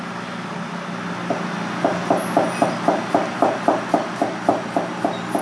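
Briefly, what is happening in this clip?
Chef's knife slicing conch meat and knocking on a plastic cutting board.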